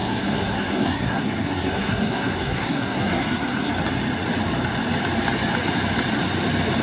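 A fire engine's engine running steadily while it supplies a hose spraying water, heard as an even low hum under a steady hiss.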